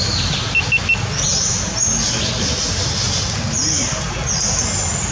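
Birds calling: repeated high, swooping calls and a quick run of three short chirps about half a second in, over a low, steady background noise.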